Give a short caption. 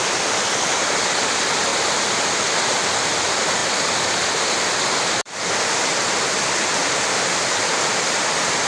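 Mountain stream rushing and splashing over a cascade of boulders, a steady continuous water noise.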